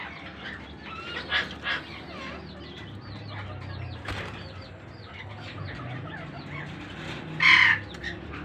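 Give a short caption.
Indian ringneck parakeets calling: a fast run of repeated chattering calls.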